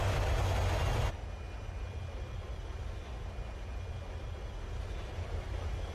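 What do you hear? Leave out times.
Subway train passing at speed.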